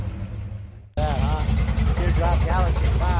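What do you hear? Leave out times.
Classic car engines idling with a steady low rumble, with people's voices around them.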